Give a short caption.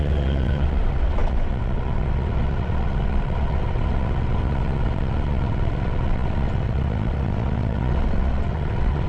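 Car engine heard from inside the cabin.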